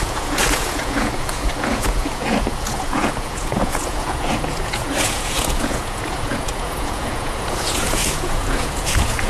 Unnamed Road, Saint-Bonnet-le-Chastel, France - Horse eating and farting
France métropolitaine, France, 28 August, 18:30